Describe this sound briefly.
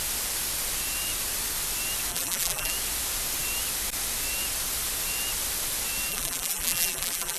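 Steady loud static hiss from a nest-camera microphone feed.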